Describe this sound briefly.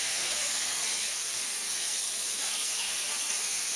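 Flip-top cap closing machine running: a steady, even hiss with a thin high whine over it.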